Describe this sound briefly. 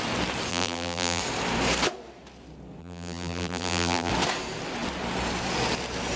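Vegetable flow-wrap packing machine running, a steady mechanical clatter over a low hum.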